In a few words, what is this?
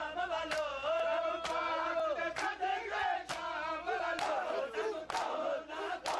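chest-beating crowd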